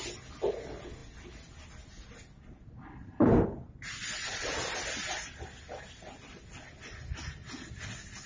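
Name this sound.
air gun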